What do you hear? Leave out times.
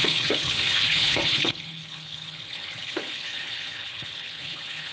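Breaded chicken pieces deep-frying in oil in an aluminium wok.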